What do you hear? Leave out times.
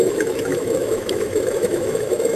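Scuba regulator exhaust bubbles gurgling past the underwater camera, swelling and fading in long swells with the diver's breaths.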